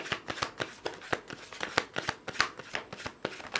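A deck of tarot cards being shuffled by hand: a rapid run of crisp card snaps, about five a second, that stops abruptly near the end.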